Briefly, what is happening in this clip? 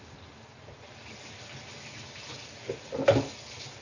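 Water running from a kitchen tap.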